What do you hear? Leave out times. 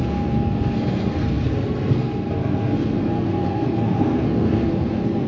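Airbus A350-900 cabin noise while taxiing: the Rolls-Royce Trent XWB engines at low thrust give a steady hum and rumble with a steady high whine over it.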